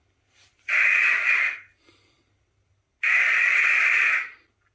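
A person taking two long, heavy breaths close to the microphone, each lasting about a second, the second starting about three seconds in.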